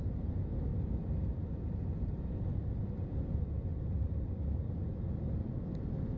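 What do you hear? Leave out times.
Airbus A320 cabin noise while taxiing: a steady, low rumble from the jet engines at low thrust and the rolling undercarriage.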